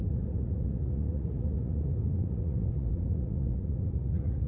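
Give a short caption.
Steady rumble of a jet airliner's engines and airflow heard inside the passenger cabin, even and unchanging.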